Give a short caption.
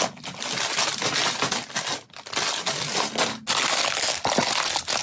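Plastic snack and baking-chip bags crinkling and rustling in bursts as they are handled and stood one by one in a plastic storage bin, with short pauses between.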